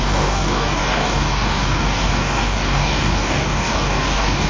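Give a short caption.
Steady distant road-traffic hum and hiss, even in loudness, with no single passing vehicle standing out.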